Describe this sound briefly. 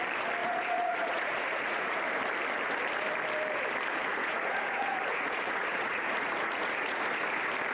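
An audience applauding loudly and steadily.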